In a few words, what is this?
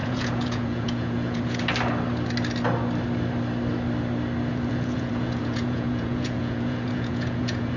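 hand tool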